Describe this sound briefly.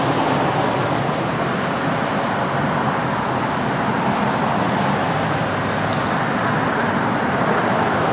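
Small John Deere wheel loader's diesel engine running under work.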